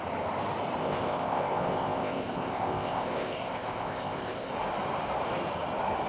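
Passenger train passing at speed at close range: a loud, steady rushing noise of its coaches' wheels running over the rails.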